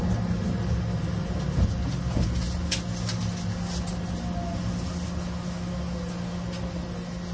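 Cabin of a JR West 683-series electric limited express train moving along a station platform: a steady low rumble and hum with a faint gliding whine. A few sharp clicks come about two and a half seconds in, and the whole sound slowly gets quieter.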